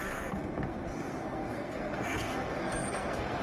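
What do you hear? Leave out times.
Ride-on miniature railway train rolling along the track: a steady rumble of the cars' wheels on the rails that slowly grows louder.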